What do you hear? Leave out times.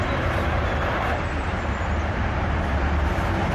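Steady outdoor background noise: a low rumble with hiss.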